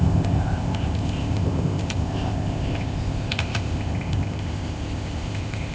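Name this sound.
motorcycle engine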